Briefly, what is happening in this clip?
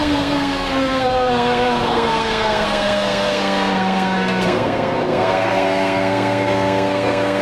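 Ford Capri 3100 RS touring car's naturally aspirated Ford-Cosworth V6 racing engine at full throttle.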